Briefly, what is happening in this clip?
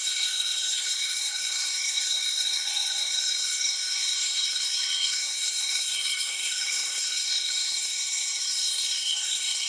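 Several electric fire-alarm bells ringing together continuously in a dense, steady ring. Short blasts of a whistle are blown over them again and again at uneven intervals.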